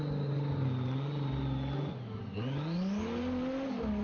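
Off-road 4x4's engine pulling through mud, holding a steady note, then revving up about two and a half seconds in and easing off near the end.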